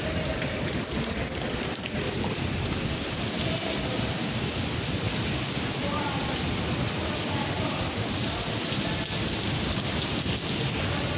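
Underground cave waterfall rushing with a steady, even roar of falling water.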